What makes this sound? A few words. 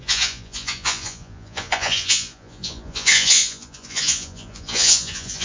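plastic wrapper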